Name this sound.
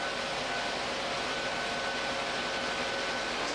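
crane engine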